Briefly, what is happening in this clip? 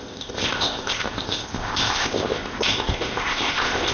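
Close-miked mukbang eating sounds: wet chewing, lip-smacking and sucking as fufu and cow meat are eaten by hand with slimy ogbono soup, heard as a run of irregular sticky clicks and smacks.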